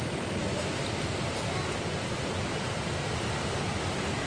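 Steady low rumble of road traffic passing below.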